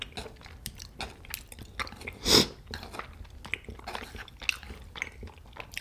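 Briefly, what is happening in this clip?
Close-miked eating: a person biting and chewing food, with scattered sharp clicks of metal chopsticks and a spoon against a bowl.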